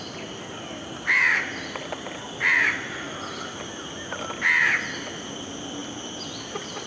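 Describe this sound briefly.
Chestnut-winged cuckoo giving its loud, harsh call: three softer calls.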